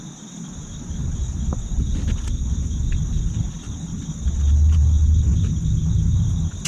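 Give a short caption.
Steady, high-pitched chorus of insects.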